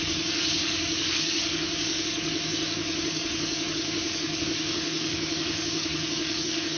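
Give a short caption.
Gravity-feed compressed-air spray gun hissing steadily as it sprays matte black paint onto a motorcycle fork leg, over a steady low hum.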